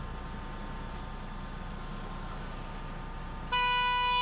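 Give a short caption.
Fishing boat's engine running steadily with water and hull noise.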